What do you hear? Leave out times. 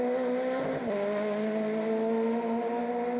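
Rally car engine under hard driving, its pitch climbing and dropping back again and again as it accelerates, brakes and changes gear.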